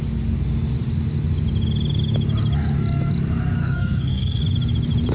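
Insects singing in a steady high drone, with a pulsing trill that comes and goes twice, over a continuous low rumble. A few faint bird whistles sound in the middle.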